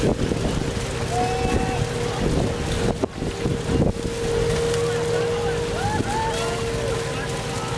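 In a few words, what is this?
outboard motor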